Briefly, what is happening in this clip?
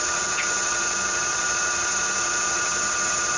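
Steady electrical hum and whine made of several unchanging tones.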